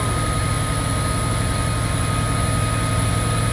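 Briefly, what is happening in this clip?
Kansas City Southern diesel locomotives running with a steady low engine drone, slowly getting louder.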